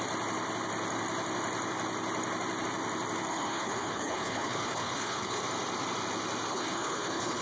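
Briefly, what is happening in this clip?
Carburetted V8 engine on an engine run stand, idling steadily.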